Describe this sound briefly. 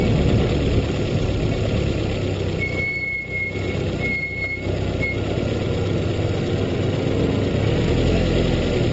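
Wind and road noise from a bicycle descent.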